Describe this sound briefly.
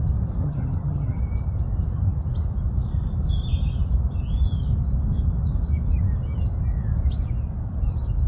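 Wild songbirds chirping and singing in a garden.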